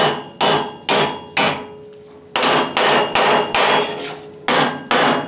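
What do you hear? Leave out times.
A hammer driving a wooden block along the edge of 14-gauge sheet steel clamped under angle iron, bending a flange over by hand.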